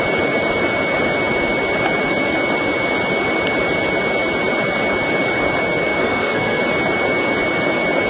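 A steady high-pitched tone held without change over a constant even hiss.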